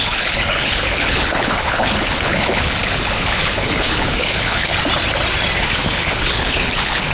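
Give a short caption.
Shallow brook flowing across a road ford: a steady trickle and babble of water.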